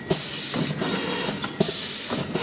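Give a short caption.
Triangle tea bag packing machine running.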